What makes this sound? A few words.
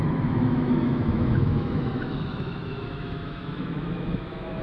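airplane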